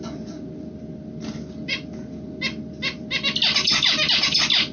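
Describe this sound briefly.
Caged zebra finches and society (Bengalese) finches calling.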